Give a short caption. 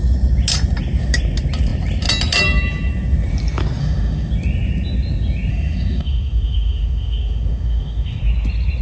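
Woodland ambience overnight.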